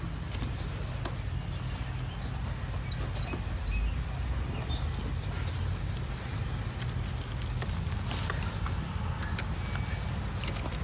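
Young grey squirrels scrabbling over a wire shopping cart and wooden boards, scattered small clicks and scrapes of claws on wire and wood, over a low steady rumble. A bird gives a brief high trill about three and a half seconds in.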